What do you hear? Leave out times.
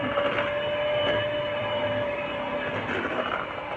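Electric hand mixer running, its beaters whirring through a crumbly flour-and-egg waffle batter in a plastic bowl.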